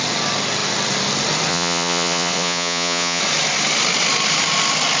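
Hot-water high-pressure rotary surface cleaner running on a concrete floor: a steady hiss of spray jetting against the floor over an engine-like hum from the pressure unit, getting slightly louder about four seconds in.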